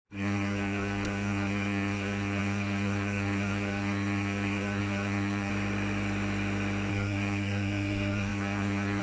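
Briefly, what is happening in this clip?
Hot air rework gun blowing steadily onto an ECM circuit board, its blower giving a constant hum with a hiss of air, while a replacement MOSFET is soldered into place.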